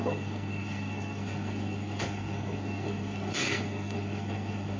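A sharp click about three and a half seconds in as a DC adapter's barrel plug is pushed into the power jack of a network booster's circuit board, with a fainter tick a little before, over a steady low hum.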